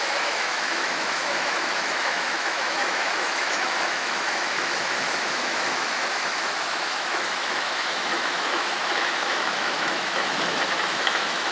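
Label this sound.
rain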